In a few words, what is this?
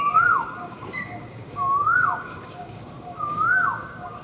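bird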